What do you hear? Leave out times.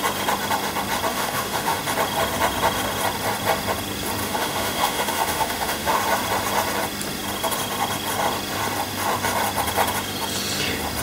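Pastel pencil scratching on paper in short shading strokes, with a few brief pauses.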